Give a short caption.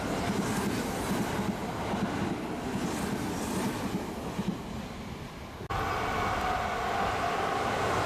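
Sanyo Electric Railway electric trains passing through a station at speed.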